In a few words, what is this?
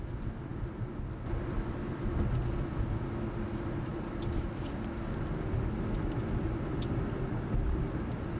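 car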